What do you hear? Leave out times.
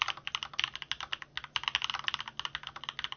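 Fast, continuous typing on a mechanical keyboard with lubed linear Vortex Frankenswitches on an aluminium top-mount plate, under PBT Cherry-profile keycaps.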